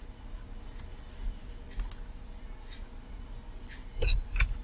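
A few faint, sharp computer mouse clicks: one about two seconds in and a louder pair near the end.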